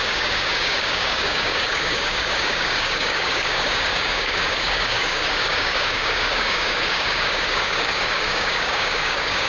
Mudan River, Shuangxi Dist., New Taipei City - Stream
New Taipei City, Taiwan, 29 June 2012